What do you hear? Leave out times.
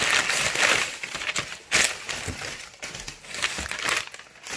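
Crumpled newspaper packing paper crinkling and rustling as hands dig through it and pull it out of a cardboard box.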